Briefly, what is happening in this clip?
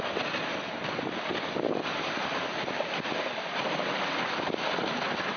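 Wind buffeting the microphone of a camera riding on a moving dog sled: a steady, dense rushing noise with slight swells.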